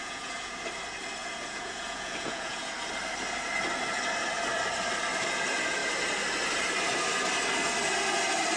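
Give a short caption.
LMS Stanier 8F 2-8-0 steam locomotive No. 48431 coming in.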